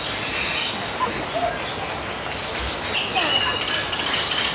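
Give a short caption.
Small birds chirping and whistling: short, scattered calls, several of them brief rising or falling whistles, over a steady outdoor background hiss.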